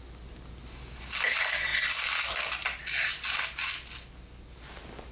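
Wet licking and slurping mouth noises made close to a phone microphone and heard over a video call: a run of crackly smacks lasting about three seconds, starting about a second in.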